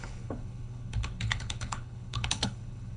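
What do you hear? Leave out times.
Computer keyboard being typed on while editing text.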